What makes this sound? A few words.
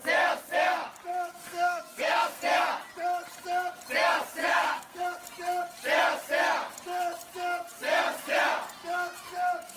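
crowd chanting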